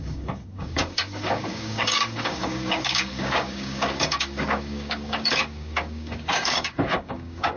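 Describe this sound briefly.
Socket ratchet wrench clicking in quick runs of strokes, tightening a rear shock mounting nut.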